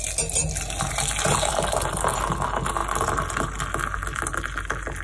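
Hot water poured in a steady stream from a kettle into a ceramic mug with a spoon in it, the splash and gurgle of the mug filling.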